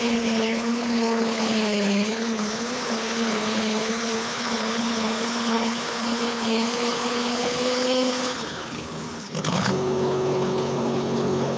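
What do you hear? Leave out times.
Modified garden pulling tractor's engine running flat out under load, its pitch holding high with small wavers while it struggles against the sled.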